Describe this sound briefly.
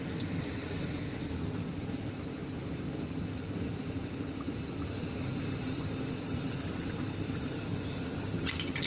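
Samosas deep-frying in hot oil in a kadhai, a steady bubbling sizzle.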